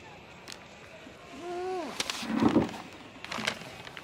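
A girl's sleepy, wordless groan as she wakes and stretches, the pitch rising then falling, followed by a short rustle and a few light clicks.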